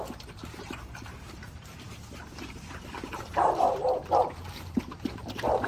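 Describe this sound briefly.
Several XL bully puppies drinking and eating together from a metal bucket and bowl.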